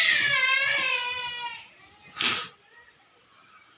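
A high-pitched, drawn-out cry lasting about two seconds, its pitch slowly falling, followed about two seconds in by a short hissing burst.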